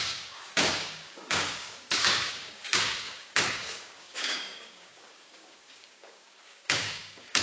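Basketballs bounced on a stage floor, dribbled in a steady beat about every 0.7 s, each bounce ringing on in the hall. The beat stops for about two seconds, then two more bounces come near the end.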